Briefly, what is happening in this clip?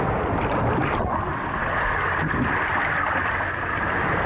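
Water slides gushing and splashing, a steady rush of water noise.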